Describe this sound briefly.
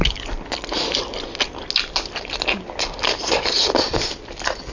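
A person crunching and chewing the crisp deep-fried skin of crispy pata (pork knuckle): a dense, continuous run of crackling bites.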